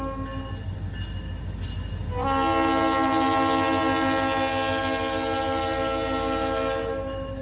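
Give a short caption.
New England Central diesel locomotive sounding its air horn for a grade crossing.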